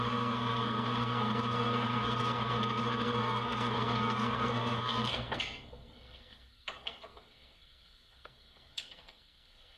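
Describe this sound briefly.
Metal lathe running at low spindle speed with a steady gear-and-motor hum while a tap is started into a freshly drilled hole.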